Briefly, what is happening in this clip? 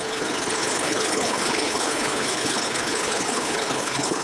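Film projector running.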